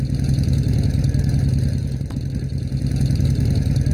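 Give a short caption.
Several motorcycles riding slowly in a group, their engines running with a low, steady note.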